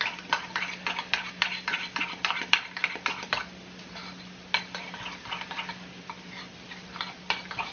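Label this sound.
stirring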